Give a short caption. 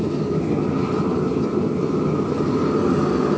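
Propane weed-burner torch burning steadily with a continuous rush of flame.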